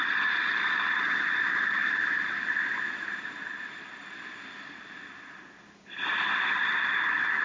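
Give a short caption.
A woman doing Ujjayi pranayama.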